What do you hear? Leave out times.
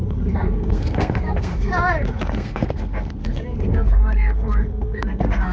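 Steady low rumble of a car's engine and tyres heard inside the cabin while driving, with voices talking now and then over it.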